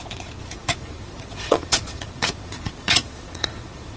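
Trading cards being flipped through in the hand: a handful of short, faint clicks and snaps as the cards slide off one another.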